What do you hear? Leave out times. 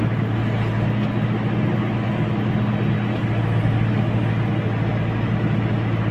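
JCB 3CX backhoe loader's four-cylinder diesel engine running steadily at an even pitch while the backhoe arm digs, heard from inside the operator's cab.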